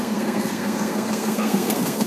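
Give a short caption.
Steady engine and road noise inside a moving car's cabin.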